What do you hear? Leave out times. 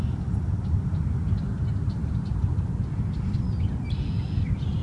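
Steady low wind rumble on the phone's microphone.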